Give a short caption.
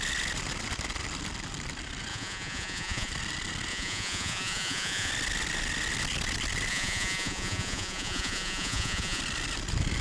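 Small electric motor and gearbox of a Mini Rock Climber toy RC truck whining, rising in pitch several times as it accelerates, over a steady rumble of its tyres on the rough car-park tarmac.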